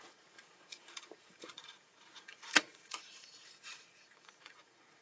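Small plastic clicks and light rattling as a Bachmann model-train speed controller is handled and a power-pack cable plug is pushed into its socket, with one sharp click a little under two and a half seconds in.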